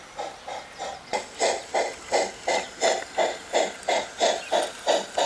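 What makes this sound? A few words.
steam locomotive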